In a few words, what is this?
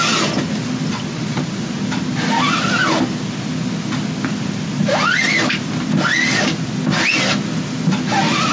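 squeegee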